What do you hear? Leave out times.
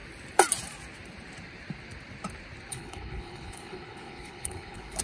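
Wood fire crackling and popping in a small camp brazier, with light clinks of metal camping cups being handled.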